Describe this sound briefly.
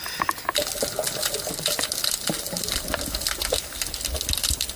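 Water sloshing around the camera as it goes under.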